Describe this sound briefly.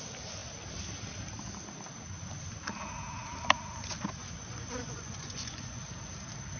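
Steady, high-pitched drone of insects, unbroken throughout.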